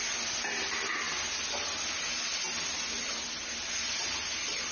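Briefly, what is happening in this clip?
Boiled macaroni being stirred into frying vegetables and sauce in a metal kadhai over a gas flame: a steady sizzling hiss with the scattered scrape and clink of the spatula against the pan.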